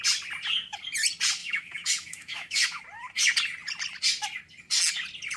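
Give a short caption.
Male budgerigar chattering and warbling at its own reflection in a cage mirror: a fast, nearly unbroken stream of high chirps, clicks and short squawks.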